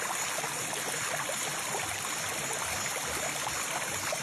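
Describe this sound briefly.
Shallow forest stream running steadily over rock slabs, a constant rush and trickle, with scattered small splashes and drips as water is stirred in the pool.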